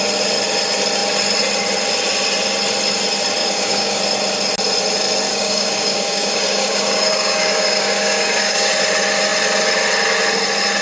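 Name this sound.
bandsaw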